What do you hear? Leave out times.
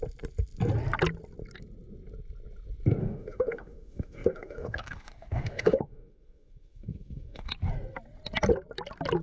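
Water gurgling and splashing around a camera at and just below the sea surface, in many irregular bursts over a constant low rumble.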